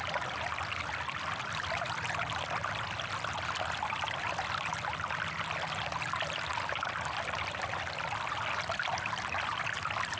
Soundscapes > Nature
flood stream 2 - black river - 01.16.26
The sound of a stream formed from the river flowing past its bank.
river, stream, water